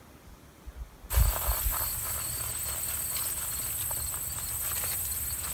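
Soil being shaken through a wire-mesh trap-bedding sifter, a scratchy rustle with small ticks of falling grit, over a steady high trill of field insects. The sound cuts in with a low thump about a second in and cuts off abruptly near the end.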